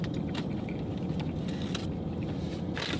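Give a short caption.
People chewing and crunching fast-food fries and a cheeseburger.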